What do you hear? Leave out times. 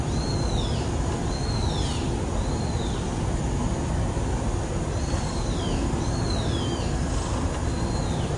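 A bird calling over and over from outside.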